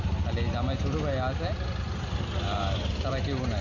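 A man talking over a steady low rumble.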